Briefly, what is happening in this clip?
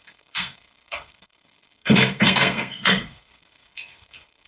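Plastic K'nex pieces clicking as they are handled and snapped together: scattered sharp clicks.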